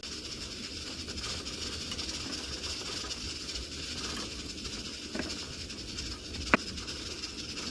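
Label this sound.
kitchen knife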